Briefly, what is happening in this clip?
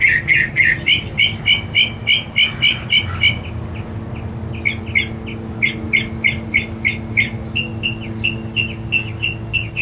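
Northern mockingbird singing, running through a string of different phrases, each repeated several times.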